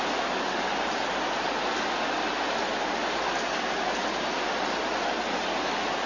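A large congregation praying aloud all at once, a steady roar of many voices blended into one dense wash.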